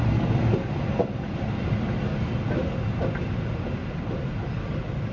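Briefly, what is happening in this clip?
Passenger train carriages rolling past over the rails and pulling away.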